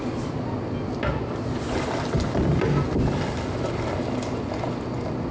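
Stainless steel stockpot knocking and clanking against a steel hotel pan while boiling water is poured from it onto dry couscous. There is a single knock near the start and a quick cluster of clanks around the middle, the loudest about two and a half seconds in.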